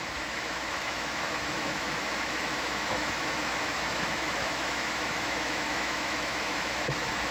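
Steady hiss with a faint hum underneath, and one brief low knock about seven seconds in.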